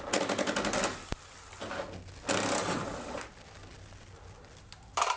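Cordless power ratchet with an 8 mm socket spinning out the engine splash shield's bolts, in three short bursts of rapid clicking buzz, about a second each or less.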